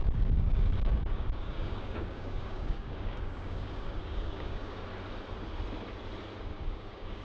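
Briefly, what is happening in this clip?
CAT 329D excavator's diesel engine and hydraulics working as it swings its grapple over the dump truck, with the truck's diesel running alongside.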